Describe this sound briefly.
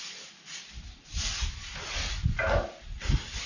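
Aluminium foil crinkling and rustling in irregular bursts as it is folded around a steak.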